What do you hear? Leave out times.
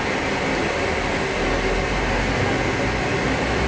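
Compressed-air spray gun hissing in one long, steady spray as clear lacquer is sprayed onto a motorcycle fuel tank.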